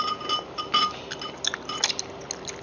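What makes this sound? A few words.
utensils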